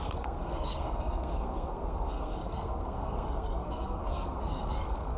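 Small birds chirping in short, repeated calls over a steady low background rumble, with two sharp clicks about a third of a second in.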